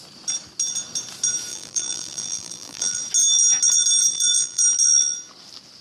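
Small metal bell on a grazing sheep's neck clinking irregularly as the animal moves its head to crop grass, two to three strikes a second with short ringing after each. The ringing is loudest from about halfway and dies away near the end.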